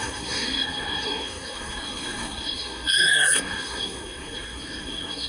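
A young kitten gives a single high, clear meow about half a second long, a little over two and a half seconds in.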